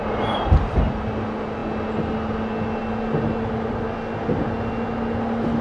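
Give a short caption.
Cabin sound inside an E131-600 series electric multiple unit motor car running on the line: traction-motor whine whose pitch slowly rises as the train gathers speed, over steady wheel-on-rail noise.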